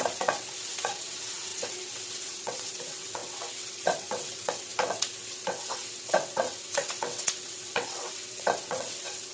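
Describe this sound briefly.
A wooden spatula stirs and scrapes diced vegetables around a non-stick frying pan, making irregular knocks and scrapes over the steady sizzle of the vegetables frying in oil. A faint steady hum runs underneath.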